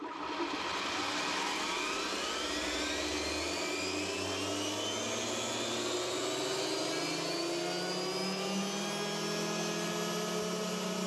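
Arrma Limitless RC car running on a roller dyno: the Castle 2028 800kV brushless motor, drivetrain and tyres on the rollers whine loudly, several tones climbing in pitch over the first several seconds as the throttle ramps up, then holding near top speed. About twelve and a half seconds in the throttle is cut and the whine drops steeply in pitch as the car coasts down.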